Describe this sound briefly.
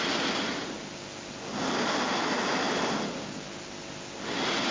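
A person's slow, deep belly breathing, audible in and out.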